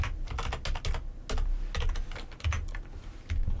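Computer keyboard typing: a run of irregular key clicks as a short word is typed.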